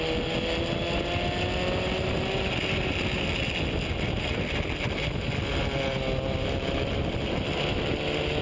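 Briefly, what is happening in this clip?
Onboard sound of a vintage open-wheel race car under hard acceleration.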